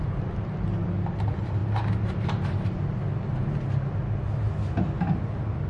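Bottles being handled and set down on a kitchen counter: a few light knocks and clicks about two seconds in and again near five seconds, over a steady low hum.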